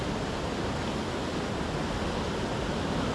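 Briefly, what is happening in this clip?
Sea surf breaking and washing over a rocky shore: a steady rush of water that swells louder now and then as waves break.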